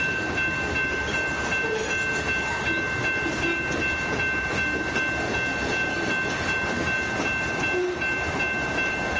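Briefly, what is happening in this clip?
A loaded freight train's covered hoppers and tank cars rolling past close by: a steady, unbroken rumble and rattle of wheels on rail. Thin steady high-pitched tones ring over it.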